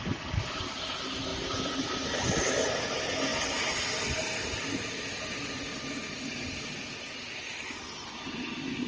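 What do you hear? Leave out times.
Electric passenger train passing at speed.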